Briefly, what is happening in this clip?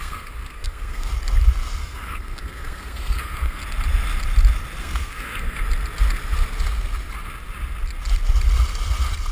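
Skis sliding and carving on a groomed snow piste.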